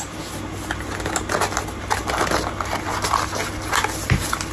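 Fingers scratching and picking at the flap of a cardboard shipping box, with scattered small clicks and two sharper taps, the second followed by a dull thump, over a steady low background hum.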